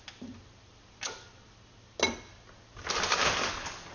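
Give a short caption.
Scattered knocks and clinks of a small stainless-steel cooking pot and its lid.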